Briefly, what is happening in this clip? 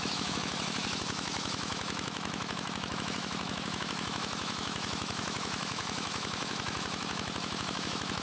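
Homemade engine-driven circular sawmill running steadily while its blade rips a teak plank lengthwise.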